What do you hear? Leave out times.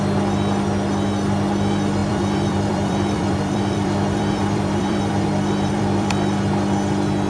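Panasonic front-loading washing machine's drum motor turning the drum fast with a near-full load, a steady hum under a high warbling whine.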